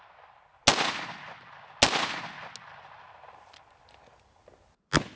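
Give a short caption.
Semi-automatic CMMG AR-15 MK4 rifle firing 62-grain 5.56 rounds: about ten single shots.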